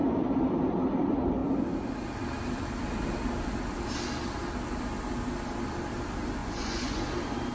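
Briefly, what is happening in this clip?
Bucharest Metro train: the traction motors' whine rises in pitch as it pulls away.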